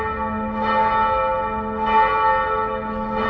Brussels, Altitude 100, the bells.
PCM D50 internal mics.